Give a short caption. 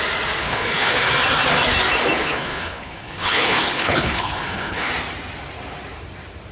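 Electric hobby-grade RC monster truck with a Castle 2100 kV brushless motor, driven hard on a concrete floor: motor and drivetrain noise with tyre noise, rising and falling in pitch and loudness in repeated surges as it accelerates and slows.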